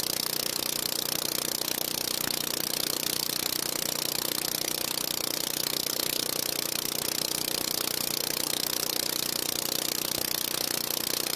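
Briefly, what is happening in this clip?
Predator 301cc single-cylinder four-stroke engine running a walk-behind leaf blower, with the steady rush of air from the blower fan.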